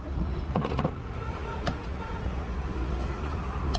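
Steady low rumble of street traffic, with a few sharp metallic clinks of a steel spoon and knife against a steel tumbler while aloo muri is mixed.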